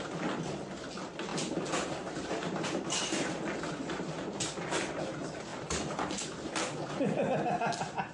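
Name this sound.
mahjong tiles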